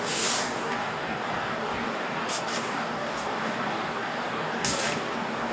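Steady kitchen ventilation hum with a faint low tone, broken a few times by brief scrapes of a metal spoon against a stainless steel pan as food is spooned out.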